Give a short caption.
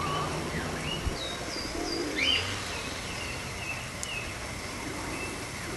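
Wild birds singing and calling: a scatter of short high chirps and whistled notes, some rising and some falling, overlapping from several birds, over a faint outdoor background hiss.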